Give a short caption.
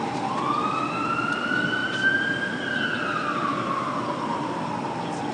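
Emergency-vehicle siren in a slow wail.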